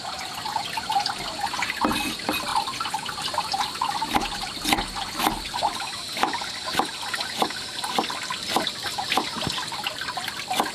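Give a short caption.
Water running and splashing, with many small irregular clicks and knocks throughout.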